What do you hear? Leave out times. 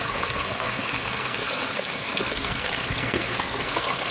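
Small stream trickling steadily over rocks, with a few sharp clinks and knocks of metal pots and plates being washed in it.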